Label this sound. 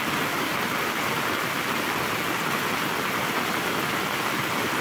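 rain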